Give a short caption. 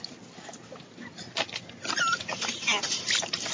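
Bath water dripping and splashing in a plastic basin around a wet puppy.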